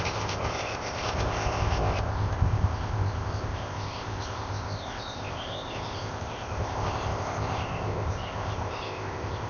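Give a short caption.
Outdoor ambience.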